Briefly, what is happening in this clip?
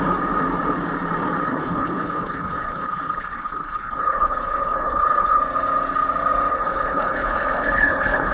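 A vehicle's motor running steadily during a ride, with a steady high whine over a low rumble.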